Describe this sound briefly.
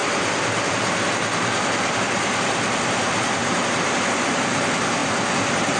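Multi-head embroidery machine running, its main shaft turning and heads working, giving a steady, even mechanical noise.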